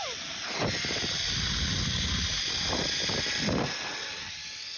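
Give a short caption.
Zipline trolley pulleys running along a steel cable, their whine rising and falling in pitch, with heavy wind buffeting the microphone in two long stretches.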